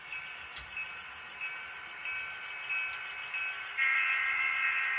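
The model diesel locomotive's sound decoder plays a diesel train soundtrack, with ringing chime-like tones that come and go. A loud, sustained multi-tone horn blast starts about three and a half seconds in.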